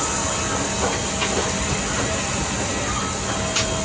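Steady hiss and hum inside a parked Boeing 737-800 cabin during boarding, the sound of the cabin air-conditioning airflow, with a steady low hum joining about half a second in. A single sharp click near the end.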